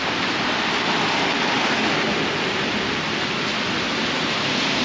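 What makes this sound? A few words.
tyre noise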